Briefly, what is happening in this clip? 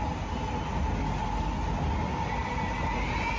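Kawasaki–CRRC Qingdao Sifang C151B metro train running between stations, heard inside the carriage.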